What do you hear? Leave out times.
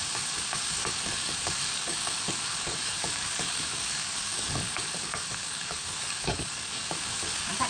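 Chopped onion sizzling steadily in hot oil in a wok while it is stir-fried with a wooden spatula, which taps and scrapes lightly against the pan.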